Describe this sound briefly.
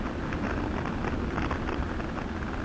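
Bicycle rolling over paved streets.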